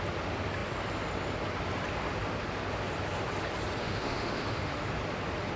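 Steady outdoor background noise by a river, an even hiss with no clear single source, with a faint high-pitched trill briefly about three and a half seconds in.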